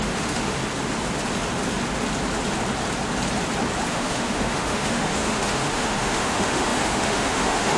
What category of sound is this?
Sound effects > Natural elements and explosions